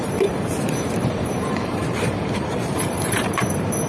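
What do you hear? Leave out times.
Steady hum of city traffic.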